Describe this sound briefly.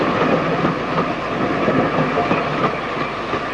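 Class 42 Warship diesel-hydraulic locomotive D821 pulling away with a train, its twin Maybach diesel engines running with a steady note under load.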